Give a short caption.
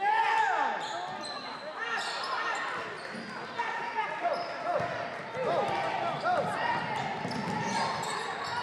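Basketball game sounds on a gym floor.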